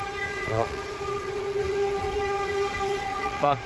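A steady, held horn-like tone of one unchanging pitch lasting about three and a half seconds, cutting off shortly before the end.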